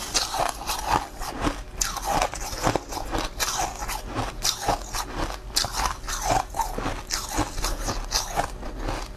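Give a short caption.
Chewing and crunching mouthfuls of crushed ice, close to the microphone: a dense, continuous crackle of breaking ice.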